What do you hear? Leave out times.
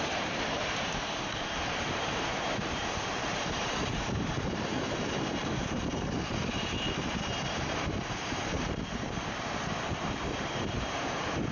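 Jet airliner engines running with a loud, steady roar as a Boeing 777 lands and rolls out on the runway.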